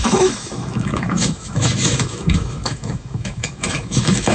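Long-haired cat biting and tugging at the ribbon bow on a wrapped present: faint rustling and crinkling of wrapping paper with scattered small clicks, the sharpest near the end.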